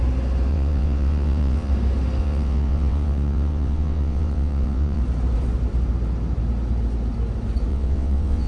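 Steady low rumble of a moving vehicle, even throughout.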